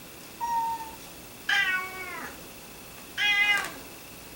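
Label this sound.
cat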